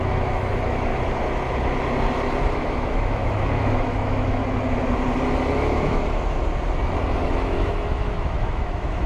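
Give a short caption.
KTM 390 Adventure's single-cylinder engine running at a steady cruise, its pitch rising and falling slightly, under constant wind and road noise.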